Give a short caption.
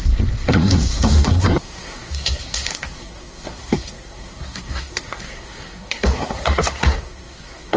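Clear plastic storage bins and food packages being handled, slid and set down on refrigerator shelves and a countertop: a series of plastic clunks, taps and rustles.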